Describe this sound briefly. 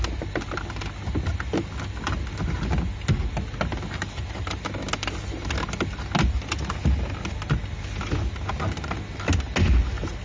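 Scattered clicks and knocks of hard plastic as the heater/AC control panel of a Renault Sandero is handled and pried loose from its dashboard mounting.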